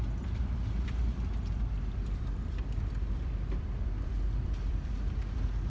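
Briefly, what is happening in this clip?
Vehicle creeping over a rough dirt forest track, heard from inside the cabin: a steady low engine and road rumble with scattered rattles and jingles as it jolts over the bumps.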